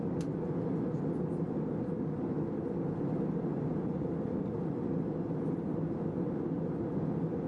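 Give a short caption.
Steady cabin noise of an Airbus A319 in flight: a constant deep roar of airflow and its CFM56 turbofan engines.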